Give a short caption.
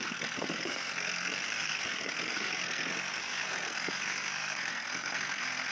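Engine of a customized off-road jeep running under load as it drives over dirt mounds.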